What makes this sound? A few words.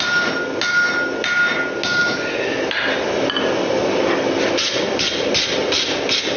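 blacksmith hammer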